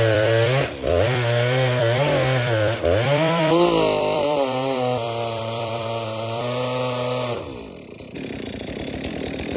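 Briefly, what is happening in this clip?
Stihl MS462 two-stroke chainsaw with a 32-inch bar bucking through a large white fir log: the engine runs hard under load, its pitch sagging and recovering as the throttle is eased off and opened again several times.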